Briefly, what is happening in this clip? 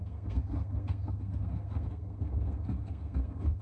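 Miele W4449 front-loading washing machine drum turning in the wash, wet laundry tumbling and water sloshing with irregular soft thumps over a steady motor hum.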